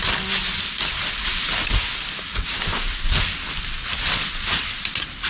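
Irregular dry rustling and crunching, with sharp crackles about once or twice a second.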